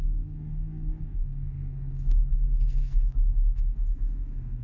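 Nissan car's cabin noise while driving: a steady low engine hum and road rumble. The engine hum drops in pitch about a second in, and the low rumble grows heavier in the middle, with a few faint clicks.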